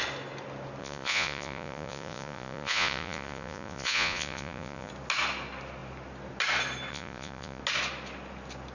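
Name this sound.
hammer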